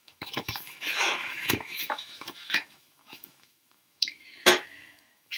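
A paperback picture book being handled and its page turned: a soft paper rustle, then a few small clicks and taps near the end.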